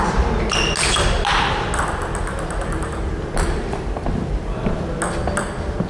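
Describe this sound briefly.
Table tennis ball clicking sharply off bats and table in two rallies.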